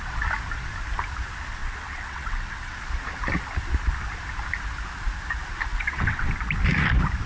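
Stand-up paddleboard paddling on calm river water: faint drips and small splashes from the paddle over a low steady rumble, with one louder paddle splash near the end.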